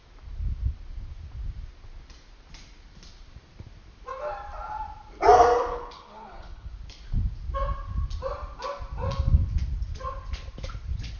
Boone, NC, USA - Rainy Day Living
Rainy day, wind, dogs, water, footsteps. Zoom Recorder